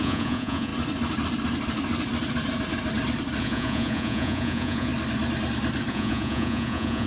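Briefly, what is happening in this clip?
Chevelle SS's V8 engine running at idle.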